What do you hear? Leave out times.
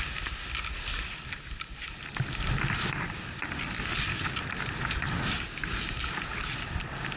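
Skis swishing and hissing through deep, soft snow on a run through trees, with many sharp clicks and knocks from the skis and poles.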